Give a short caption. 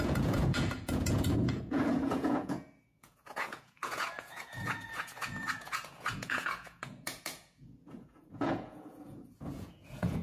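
Small metal cup knocked and scraped against a stainless steel mixing bowl to empty out mashed salted egg yolk that sticks to the cup: a run of knocks, clinks and scraping, some with a brief metallic ring.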